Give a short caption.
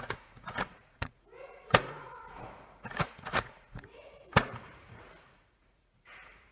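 Sharp plastic clacks of Nerf blasters being primed and fired, about eight in irregular succession.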